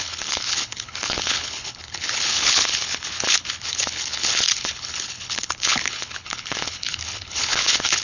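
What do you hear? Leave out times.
Giraffe stripping leaves and twigs from tree branches and chewing them: an irregular run of soft tearing, crackling and rustling.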